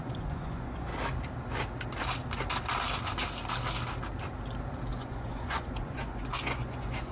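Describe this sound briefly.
Close-up chewing of crunchy fried food, with scattered clicks and scrapes, over a steady low hum.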